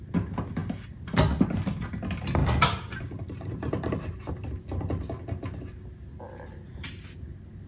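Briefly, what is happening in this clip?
A cat scrabbling and swatting at a wooden TV-stand upright.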